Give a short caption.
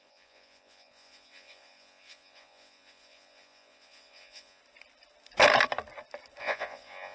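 Underwater knocks and clatter of a spearfisher's spear and gear against the reef.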